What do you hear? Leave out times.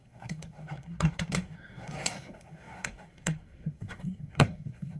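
Small plastic Mega Bloks pieces clicking and rattling as they are handled and snapped together.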